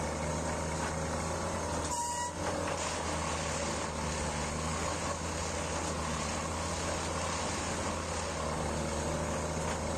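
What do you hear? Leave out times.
Plasser & Theurer Unimat 08-275 track tamping machine at work: its diesel engine and hydraulic tamping gear running loudly and steadily.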